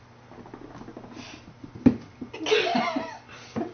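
A woman's short, breathy laugh, with a sharp knock just before it.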